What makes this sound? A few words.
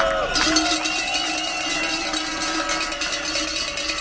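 cowbell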